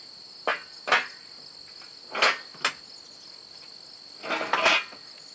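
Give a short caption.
Steel frame rails and carriage bolts clanking as a cultipacker frame is fitted together by hand.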